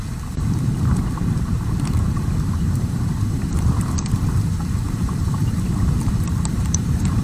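Steady low rumble of wind buffeting a trail camera's microphone, with a few faint ticks.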